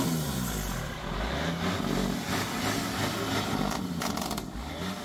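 Turbocharged diesel engine of a Peterbilt semi truck revving through its twin straight stacks, the pitch rising and falling. A brief rattle of sharp clicks comes about four seconds in.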